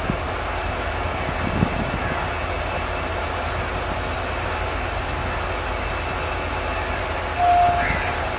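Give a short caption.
Indian Railways diesel locomotive running light, its engine giving a steady low rumble as it approaches.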